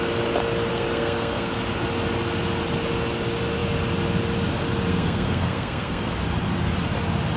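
A 2015 Dodge Durango's 3.6-litre V6 and tyres driving by at low speed: a steady vehicle noise with a constant hum.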